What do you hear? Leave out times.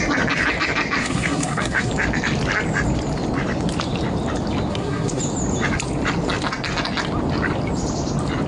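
Mallard ducks quacking.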